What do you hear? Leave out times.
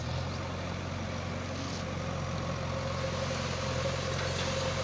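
JCB 3DX backhoe loader's diesel engine running steadily while it works.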